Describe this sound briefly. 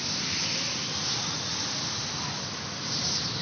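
Steady rushing wind, with a faint wavering howl rising out of it now and then.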